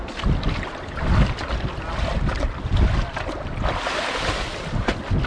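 Water splashing and pouring through a plastic basket of fresh-caught fish as it is dunked in a drum of water and lifted out to wash them, with a few light knocks. A heavier rush of draining water comes about three and a half seconds in. Wind buffets the microphone.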